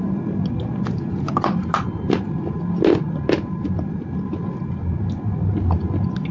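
A person chewing food close to the microphone, with about five sharp crunches in the middle, one much louder than the rest.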